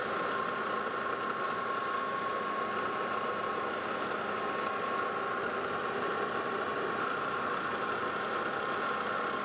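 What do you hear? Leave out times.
Lodge and Shipley manual metal lathe running under power while single-point threading 8 threads per inch on a high-carbon steel bolt: a steady mechanical running noise with a constant high whine.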